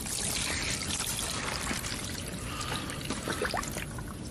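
Transmission fluid mixed with water pouring and trickling out of a tipped steel transmission pan into a plastic drain pan, with a few light knocks about three and a half seconds in.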